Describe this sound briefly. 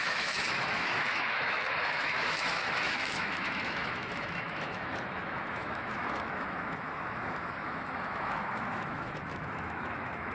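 Jet engine noise from Blue Angels F/A-18 Hornets flying past.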